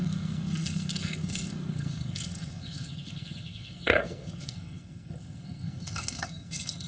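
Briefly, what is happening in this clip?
Hard stone-on-stone knocks as spices are crushed on a flat grinding stone: a few scattered knocks.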